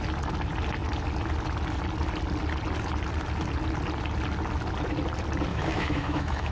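Pork curry simmering in a metal kadai as its liquid reduces, a steady bubbling, crackling hiss with many small pops. Near the end comes one sharp clink, the metal spatula knocking against the pan.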